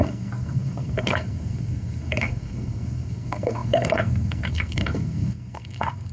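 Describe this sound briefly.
Close-up mouth sounds of sipping and swallowing white wine from a wine glass.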